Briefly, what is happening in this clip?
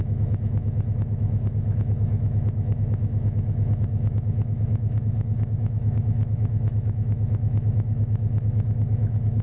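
Engine of an Independent Shipwrights IS25 pocket trawler running steadily while under way, with a fast, even pulse.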